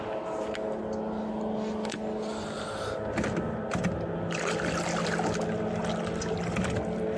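A boat motor hums steadily, with a couple of sharp clicks. About three seconds in its pitch drops a little, and a run of knocks and rattles follows.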